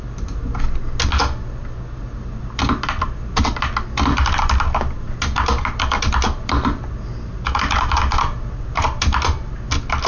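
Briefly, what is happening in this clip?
Computer keyboard typing in short bursts of rapid keystrokes with pauses between them.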